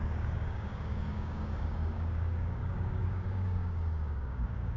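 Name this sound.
cars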